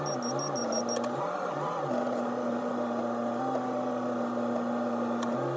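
Backhoe loader's diesel engine running steadily, heard from the operator's cab, with low droning tones that shift in pitch a few times and a couple of faint clicks.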